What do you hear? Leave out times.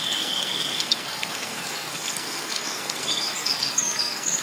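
Steady wash of rain and running water.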